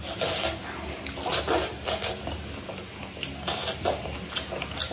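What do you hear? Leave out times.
Close-miked eating sounds.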